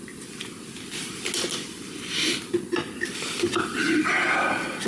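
Steel brad point drill bits being handled and set into a wooden holder block: a few sharp clicks and taps of metal on wood and metal, then a short rasping slide near the end.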